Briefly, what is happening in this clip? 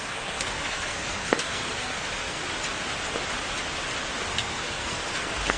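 Steady rain: an even hiss with occasional louder drops ticking.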